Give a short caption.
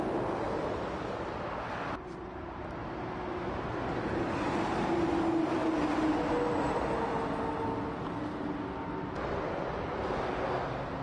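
Heavy lorries passing one after another on a dual carriageway.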